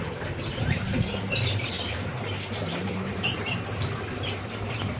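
A few short, high bird chirps, scattered and separated by pauses of a second or two, over a faint steady background.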